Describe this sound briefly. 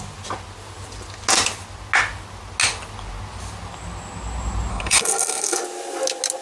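Metal teaspoon clinking and tapping against a small glazed ceramic bowl as ground spices are spooned in and mixed, with a few scattered clicks and taps.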